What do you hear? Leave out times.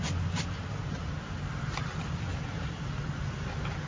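Busy street background with a steady low traffic rumble.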